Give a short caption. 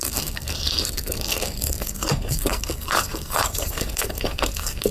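Crispy fried chicken being bitten and chewed up close: the batter crunches and crackles with each bite, the louder snaps coming in clusters between stretches of chewing.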